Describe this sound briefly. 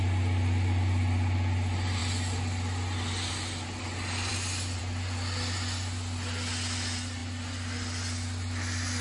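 C11 steam tank locomotive moving off slowly.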